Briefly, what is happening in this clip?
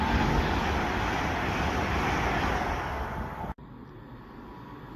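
Freight train's container wagons rolling fast over the rails, a loud steady rumble and rattle of wheels that swells and dips as the wagons go by. After two abrupt cuts, a passenger train runs in on the near line, growing louder.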